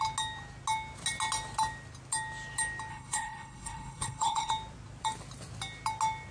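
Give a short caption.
Bell on a sheep's collar clanking in quick, irregular clusters of ringing clinks as the sheep moves its head while grazing.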